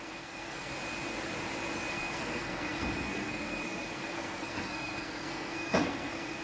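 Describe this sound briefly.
Polar 137 XT Autotrim guillotine paper cutter running with a steady mechanical hum and whine.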